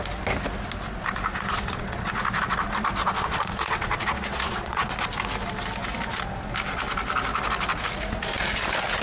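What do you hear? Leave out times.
Scissors snipping through two stacked sheets of paper along a pattern line: a faint, quick run of snips and paper rustle.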